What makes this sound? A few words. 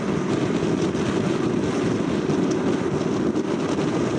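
car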